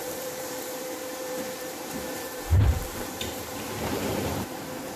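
A ghee-greased paratha sizzling on a hot iron tawa, a steady hiss, with a single dull low thump about three seconds in.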